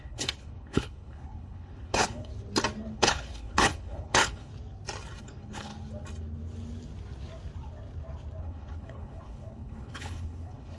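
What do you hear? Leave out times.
Steel hoe blade chopping into soil and weeds: sharp strikes in bursts.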